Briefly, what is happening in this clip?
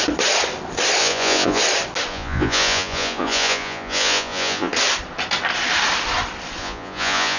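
Uncooked rice grains swishing and rattling in a plastic tray as it is shaken and tossed to winnow out dust and husk.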